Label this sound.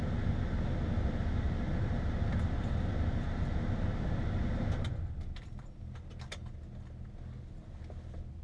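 car door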